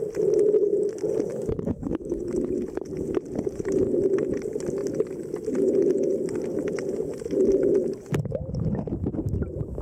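Underwater sound recorded by a snorkeler's camera: a muffled, wavering hum that swells and fades, with scattered crackling clicks. About eight seconds in it cuts to a lower, rumbling water noise.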